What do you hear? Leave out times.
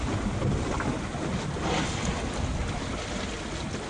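Small sea waves washing and lapping among shoreline rocks and shallow water.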